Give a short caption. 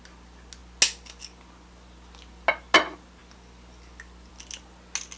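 King crab leg shell being snipped with kitchen scissors and cracked apart by hand: a string of sharp crunchy cracks and snips with lighter clicks between.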